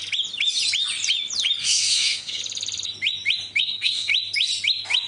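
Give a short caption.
Caged prinia (prenjak) singing a long, unbroken run of rapid, sharp, high repeated notes, mixed with harsh scratchy bursts.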